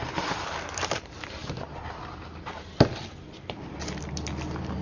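Rustling and scraping of a cardboard mailer being opened and a plastic-sleeved packet of vellum sheets sliding out, with a single sharp tap about three seconds in.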